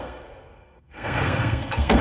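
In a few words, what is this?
wooden table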